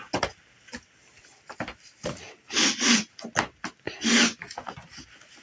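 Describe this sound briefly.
A man imitating a dog.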